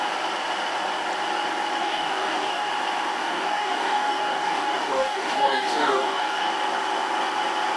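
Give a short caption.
Homemade dual opposing-rotor permanent-magnet motor running at about 3,000 rpm: a steady hum with several constant tones that does not change in pitch.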